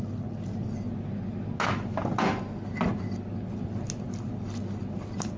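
Silicone pastry brush spreading oil inside small clay pots: soft brushing with a few sharp taps on the clay, the loudest two about one and a half seconds in and half a second apart, then a few faint ticks.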